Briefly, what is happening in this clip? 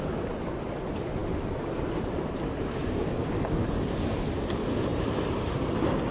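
Sea waves surging and breaking against the boulders of a rock breakwall, with wind buffeting the microphone.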